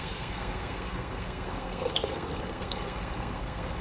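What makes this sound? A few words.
liquid pouring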